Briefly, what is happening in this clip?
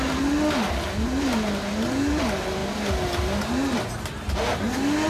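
Countertop blender running, blending watermelon into a smoothie.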